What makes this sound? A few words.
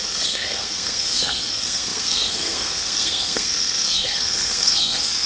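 cicada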